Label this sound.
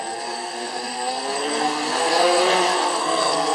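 quadcopter drone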